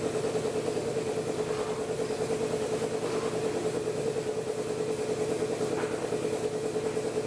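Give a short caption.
Kippax Benchtop Model 2818 screen printing machine running with a steady mechanical hum, a strong mid-pitched tone with overtones.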